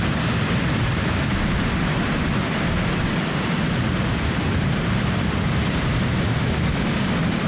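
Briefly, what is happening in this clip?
Surf breaking on a sandy beach, a steady wash of waves, with wind buffeting the microphone as a fluttering low rumble.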